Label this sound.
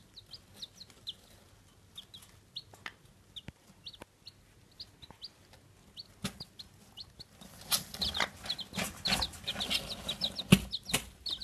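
chicks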